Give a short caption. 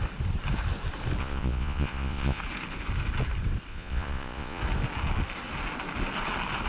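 Wind buffeting an action camera's microphone on a mountain bike riding fast downhill, with a rumble and rattle from the tyres rolling over a gravel trail; it rises and falls with the speed of the ride.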